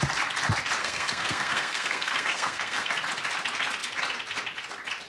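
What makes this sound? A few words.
applause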